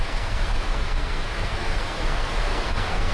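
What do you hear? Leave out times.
Small waves breaking and washing up on a sandy beach: a steady rush of surf with a low rumble underneath.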